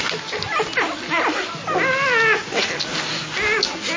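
Newborn Rhodesian Ridgeback puppies squeaking and whining while they nurse: a run of short, high, bending calls, with one longer whine about two seconds in. A single sharp click about a third of a second in.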